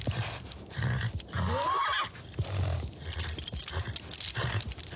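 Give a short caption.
A horse shifting and stamping under a rider.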